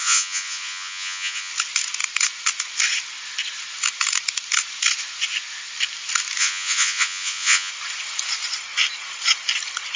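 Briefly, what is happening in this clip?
Beaver-incisor carving tool cutting into a peeled wooden stick.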